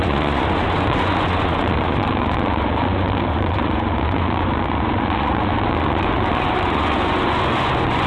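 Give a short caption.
XY250STXE quad's 250 cc engine running steadily under way.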